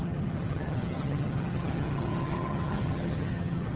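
Street traffic, motor scooters and cars passing on a city road, a steady loud low rumble.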